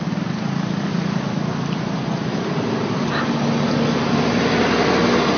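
A motor vehicle's engine running amid street traffic, a steady low drone that slowly grows louder.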